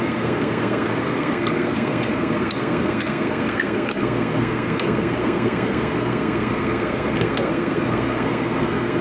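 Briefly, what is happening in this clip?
Diced beef sizzling in a pot while it is stirred and scraped with a wooden utensil, over a steady hum.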